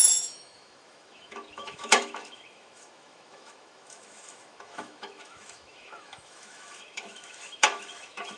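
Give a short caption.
Metal hand tools clinking and knocking as a wrench works the nut off a lawnmower wheel's axle.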